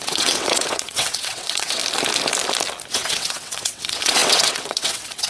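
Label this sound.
slime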